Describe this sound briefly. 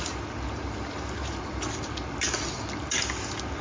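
A metal spatula stirring chicken pieces through soy sauce in a steel pot, with several sharp clinks of the spatula against the pot, over a steady low rumble.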